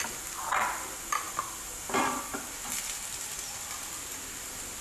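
A spatula scraping and tapping against a cooking pan a few times while mashed potato is scooped into onion masala; the loudest tap comes just under a second in, with a slightly longer scrape about two seconds in, over a faint steady hiss.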